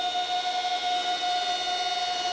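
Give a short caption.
A loud sustained drone of several steady tones held together, the strongest a mid-high tone, with lower tones slowly wavering beneath.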